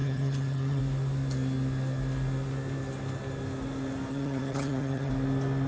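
Battery-electric push lawn mower running steadily as it cuts grass: an even motor-and-blade hum, with a few brief ticks.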